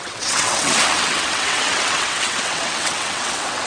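Small surf breaking and washing up a sandy beach, a steady hiss that swells about half a second in.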